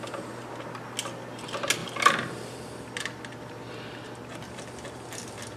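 A few light clicks and scrapes of a copper wire being bent and fastened onto a wall switch's screw terminal, the loudest a little over two seconds in, over a low steady hum.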